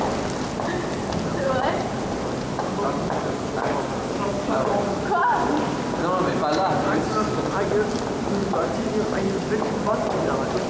Berlin: Vermessungspunkt Friedel- / Pflügerstraße - Klangvermessung Kreuzkölln ::: 27.10.2012 ::: 03:56
Berlin, Germany, 27 October 2012